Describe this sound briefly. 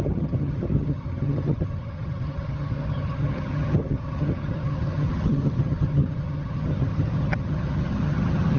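Gusty wind buffets the microphone in irregular low rumbles.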